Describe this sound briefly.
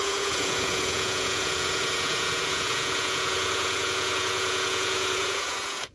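Power drill boring a hole into a wooden board.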